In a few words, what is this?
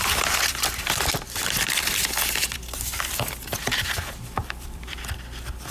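paper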